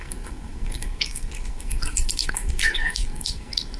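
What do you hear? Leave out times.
A cat eating wet cat food with egg yolk from a glass plate, close up: steady wet chewing, licking and lip-smacking, heard as many quick irregular clicks. A few dull low thumps stand out.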